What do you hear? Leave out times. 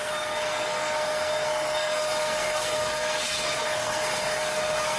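Freight train's autorack cars rolling past with a steady high-pitched wheel squeal.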